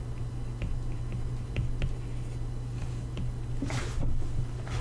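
Light scattered clicks and taps of a stylus writing on an iPad screen, over a steady low electrical hum. A brief louder noise comes about four seconds in, and a short thump near the end.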